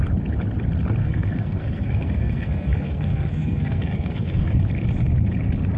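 Steady pouring and splashing of water over a low, flickering rumble, unchanging throughout.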